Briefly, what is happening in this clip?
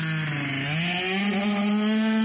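Two-stroke scooter engine with a Polini 94cc Big Evo cylinder kit and Polini Big Evo exhaust. It idles with a fast, even putter.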